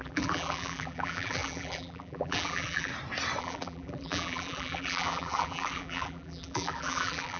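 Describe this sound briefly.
A metal spoon stirring thick tomato stew in a metal pot.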